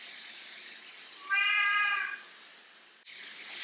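A domestic cat meowing once, a single pitched call just under a second long, about one and a half seconds in.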